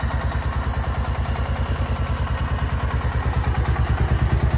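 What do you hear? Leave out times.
Diesel engine of a công nông farm truck carrying a full load of soil, running with a fast, even chugging.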